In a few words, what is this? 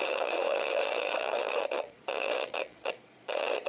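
radio static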